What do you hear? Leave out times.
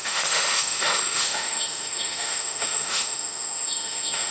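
Insects sounding a steady, high-pitched drone.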